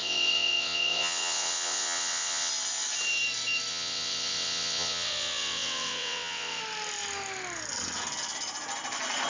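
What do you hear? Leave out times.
General Model 350 table saw starting up and crosscutting a wooden cylinder clamped in a hand screw, with a steady whine and the hiss of the blade in the wood.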